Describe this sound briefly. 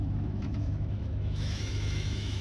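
Cordless drill running steadily, spinning a 320-grit sanding disc on a backing plate against the edge of an aluminium alloy wheel rim to refine sanded-out kerb damage. Under the steady motor hum, the sanding scrape cuts out briefly several times as the disc comes off the rim.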